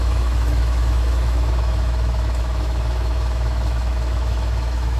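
Steady low hum that runs unchanged, with no other events.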